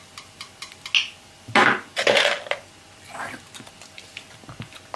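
Dog nail clipper snipping: a run of small clicks and a sharper snip about a second in. Two louder rough noises follow around two seconds in.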